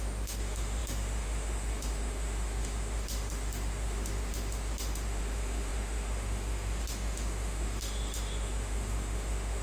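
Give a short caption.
Luminous Eco Watt inverter humming steadily while powered up, a low mains-frequency hum with a steady high hiss.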